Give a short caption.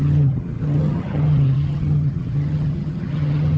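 Jet ski engine running at speed.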